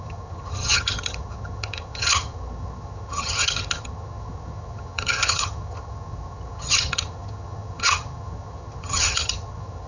Sound effects > Objects / House appliances
FOLYProp-Blue Snowball Microphone PEZ Candy Dispenser Nicholas Judy TDC
A PEZ candy dispenser.
Blue-brand, dispenser, candy, Blue-Snowball, foley, pez